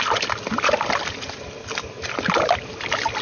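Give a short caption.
Gloved hands groping and sloshing through shallow muddy water, with irregular splashes and trickling drips in several bursts.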